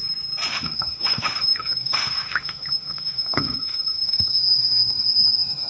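Footsteps and rustling through leaf litter and undergrowth, with a few crunching steps about a second apart in the first half and quieter handling after, over a steady high-pitched whine.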